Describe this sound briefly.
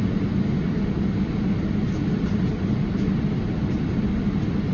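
Steady cabin noise of a Boeing 787-8 airliner in flight, heard from a window seat over the wing: a constant low rumble of engines and airflow at a level, unchanging pitch, with a faint high hum above it.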